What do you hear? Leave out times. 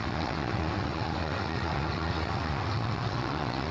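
Steady background noise with a low, engine-like hum that shifts in pitch a few times.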